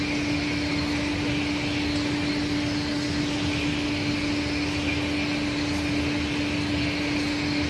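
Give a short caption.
1988 Aschersleben guideway grinding machine running with its tilted grinding head on the workpiece: a steady machine hum with one strong low tone, under a hiss that swells and fades slowly.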